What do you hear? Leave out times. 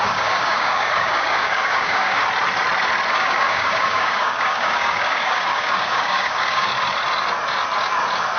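Model railway trains running on the layout: a steady mechanical whirr and clatter of the locomotives' small electric motors and wheels on the track.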